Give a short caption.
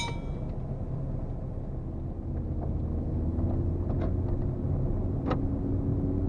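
Toyota Chaser's 1JZ-GTE turbocharged inline-six, freshly fitted with new iridium spark plugs, heard from inside the cabin while driving.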